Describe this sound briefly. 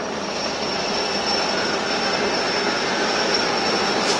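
Union Pacific freight train passing.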